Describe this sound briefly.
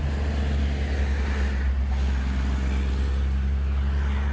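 Heavy diesel truck engines and passing road traffic.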